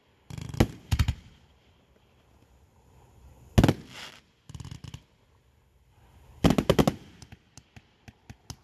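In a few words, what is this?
pops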